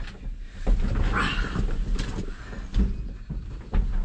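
Steady low rumble inside a vehicle cab, with scattered knocks and a loud thump near the end.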